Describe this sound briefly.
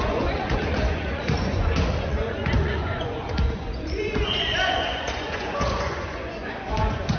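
Volleyball players' voices calling out on the court, with repeated thuds of the ball bouncing and being struck on the hardwood gym floor.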